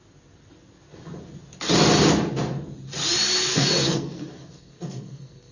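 Cordless drill-driver with a screwdriver bit running in two short bursts on screws in a washing machine's back panel, its motor whine rising as each burst starts and dropping as it stops.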